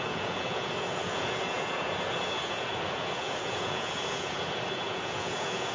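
Steady, unchanging machinery noise of a propeller workshop floor, an even rush with a faint high whine held throughout.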